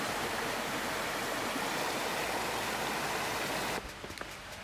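Steady rush of a small stream cascading over granite rocks, cutting off suddenly about four seconds in; after it, a quieter stretch with a few faint taps.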